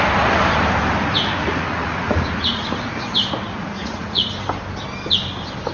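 A bird calling outdoors, a short high note sliding downward and repeated about once a second. Under the first calls a rush of noise fades away over about two seconds, and faint ticks come through now and then.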